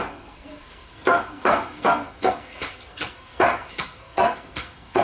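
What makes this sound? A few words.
knocking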